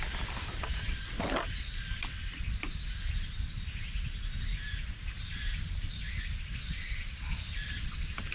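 Summer forest ambience: wind rumbling on the microphone, with faint insect and bird chirps and a few light clicks about one and a half and two and a half seconds in.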